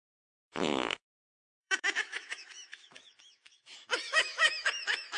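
A short, loud buzzy blast about half a second in, then laughter in quick, repeated bursts that grow louder about four seconds in.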